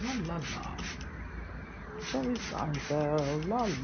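Hand-held plastic trigger spray bottle misting plants with water: a quick run of short sprays, about four a second, with a brief pause in the middle.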